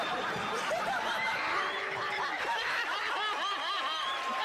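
A group of people laughing loudly together, many overlapping laughs at once, with hands clapping.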